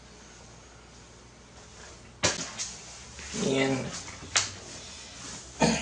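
Sharp clicks and knocks from handling a pistol crossbow and a cardboard archery target box: one snap about two and a half seconds in, another about four and a half seconds in, and a loud knock near the end. Between the first two there is a short low hum.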